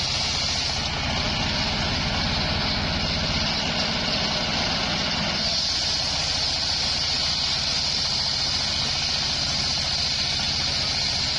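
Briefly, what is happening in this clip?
Homemade engine-driven circular sawmill running steadily while its blade rips lengthwise through a coconut palm log. A high, hissing cutting noise over the engine's hum grows louder in long stretches as the log is pushed through.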